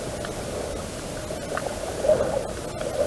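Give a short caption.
Muffled underwater sound heard through an action camera's waterproof housing: a steady faint hum with scattered knocks and clicks.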